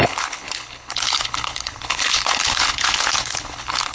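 Foil trading-card pack wrapper crinkling and crackling in the hands as it is gripped and worked open, starting about a second in.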